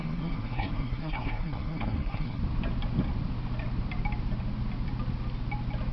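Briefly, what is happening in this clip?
A steady low hum with faint, scattered high tinkling blips over it.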